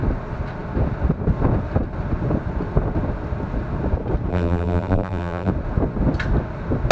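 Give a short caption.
Steady low rumble.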